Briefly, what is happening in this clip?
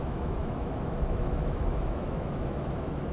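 Steady low rumble of the moored ferry Ogasawara Maru's machinery running at the berth, with wind buffeting the microphone.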